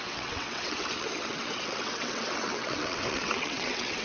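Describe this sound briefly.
Shallow rocky river water rushing and foaming over stones close by, a steady wash of flowing water.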